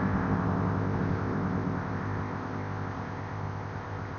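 Steady low hum of a vehicle engine running nearby, over outdoor background noise; the hum fades about halfway through.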